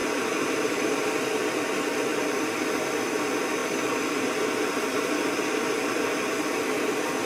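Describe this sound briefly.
Handheld propane torch flame hissing steadily while it heats a copper refrigeration fitting for soldering.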